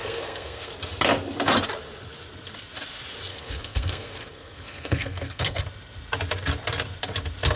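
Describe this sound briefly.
Hands handling the plastic display lid of a Lenovo IdeaPad laptop.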